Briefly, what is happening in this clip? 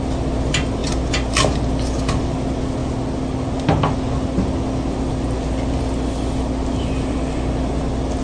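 Knife and fish knocking and clicking on a plastic cutting board as a sea bream is cut open and gutted, over a steady kitchen hum.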